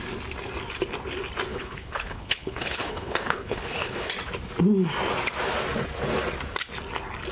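Close-miked chewing and wet mouth clicks from eating a burrito, with a bite about three and a half seconds in. About four and a half seconds in comes a brief low vocal moan, and the chewing is denser after it.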